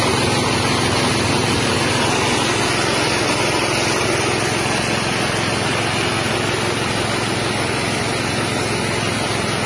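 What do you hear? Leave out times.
Mini rice milling machine running steadily, its small 6.5 hp engine driving the mill as it grinds paddy into rice and bran.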